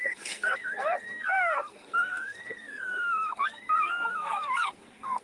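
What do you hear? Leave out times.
Five-day-old puppies squeaking and whimpering while they nurse: many short, high cries that slide up and down in pitch, with brief scratchy noises now and then.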